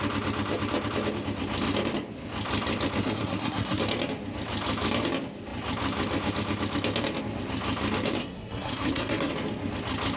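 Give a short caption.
Detroit Diesel 8V71 naturally aspirated two-stroke V8 diesel running steadily on a cold start.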